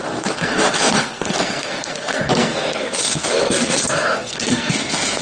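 Hands handling a cardboard shipping box and pulling foam packing out of it: irregular scrapes, rustles and knocks of cardboard and foam, with a few sharper scraping strokes.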